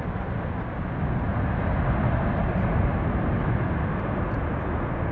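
Boeing 737-400's twin CFM56 turbofan engines running as the jet moves away along the runway: a steady rushing jet noise that swells a little around the middle and then eases off.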